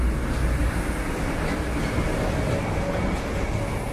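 Running noise of an EMR HST's Mark 3 coaches on the move, heard in the vestibule between coaches: a loud, steady low rumble of wheels on rail with rattling and a few faint clicks.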